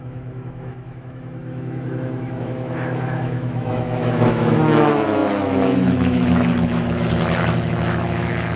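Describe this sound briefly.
Piston engines and propellers of aerobatic biplanes flying a formation display.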